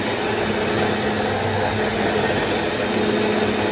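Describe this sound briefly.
Philco PMX600 stick blender's motor running steadily on its mini chopper bowl, spinning the blade through garlic and onion pieces. It makes an even, unchanging whir with a low hum.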